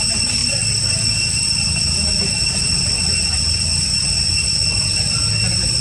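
Insects trilling steadily at one unchanging high pitch, over a low, steady rumble.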